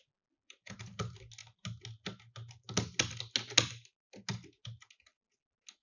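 Typing on a computer keyboard: after a short pause, a quick run of keystrokes for about three seconds, slowing to a few scattered key presses and a single one near the end.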